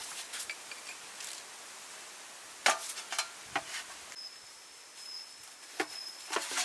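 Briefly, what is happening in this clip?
A whole piranha being prepared by hand in a stainless steel tray.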